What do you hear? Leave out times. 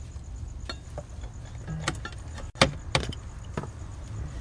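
Scattered metal clinks and taps from a hand tool and a driveshaft bracket being fitted to a car's underside, about nine in all, over a low steady hum.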